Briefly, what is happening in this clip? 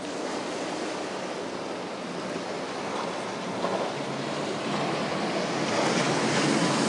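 Powerboat running fast through choppy water.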